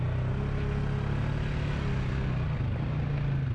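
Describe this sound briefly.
ATV (quad) engine running steadily under way, heard from on the machine itself.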